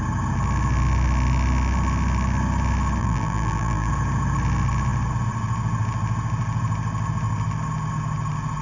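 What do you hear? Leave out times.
A Cessna's single piston engine and propeller droning steadily, heard from inside the cockpit.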